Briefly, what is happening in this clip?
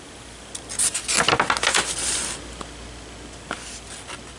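Pages of a collage art journal being turned by hand.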